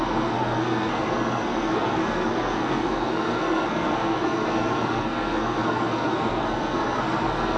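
Steady engine and airflow noise inside an F-16 fighter jet's cockpit in flight: an even, unchanging noise with a low hum underneath.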